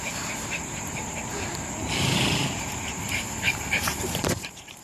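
Young puppies being handled in grass, with faint rustling and small vocal sounds and a brief soft grunt about two seconds in. A single sharp knock near the end is the loudest sound.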